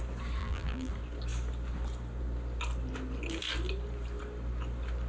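A person chewing a mouthful of loaded nacho fries close to the microphone, with small mouth clicks and one louder click a little past halfway, over a low steady hum.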